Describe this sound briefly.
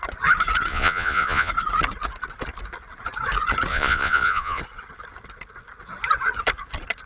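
Onboard sound of an electric RC buggy driving over wet gravel: the motor's whine rises and falls with the throttle, over the rumble of the ride and many sharp knocks as the tyres and chassis bounce over stones.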